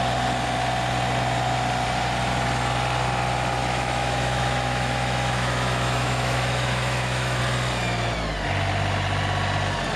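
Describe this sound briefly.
John Deere 997 Z-Trak mower's Yanmar 1.33 L three-cylinder diesel engine running steadily.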